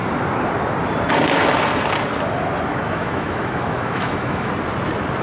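A single loud explosive bang about a second in, echoing briefly, over a steady background hiss.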